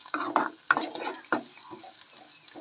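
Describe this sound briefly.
Metal spoon scraping and knocking against an aluminium kadai while stirring fried peanuts, chickpeas, onion and green chillies, over a light sizzle.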